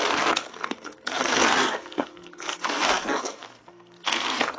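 Water sloshing and splashing in about four short bursts with brief pauses between them.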